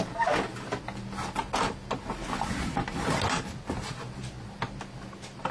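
Cardstock being handled and scored on a paper trimmer's scoring board: a handful of short scrapes and clicks of card and tool, the sharpest a little under three and a half seconds in.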